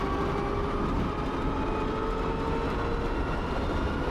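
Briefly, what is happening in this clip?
Electric-converted vintage car driving, heard from inside its bare cabin: a steady rumble of road and wind noise, with the electric motor's faint whine rising slowly in pitch as the car gathers speed.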